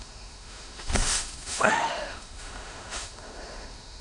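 A disc golf tee shot: a sharp thump about a second in, then a short breathy sound as the disc is thrown, over quiet outdoor background.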